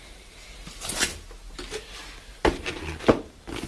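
Handling noises: a rustle about a second in, then a few sharp wooden knocks and thumps, like things being moved or set down.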